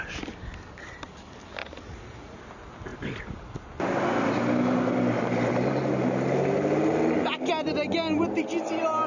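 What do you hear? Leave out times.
A car engine running under way.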